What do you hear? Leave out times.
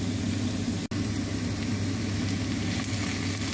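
Sliced peppers sizzling as they fry in oil in a frying pan: a steady hiss over a low, steady hum, broken off for an instant a few times.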